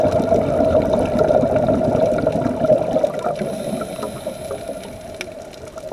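Underwater scuba sound: a diver's exhaled regulator bubbles gurgling, muffled through the camera housing, fading over the last few seconds, with scattered faint clicks.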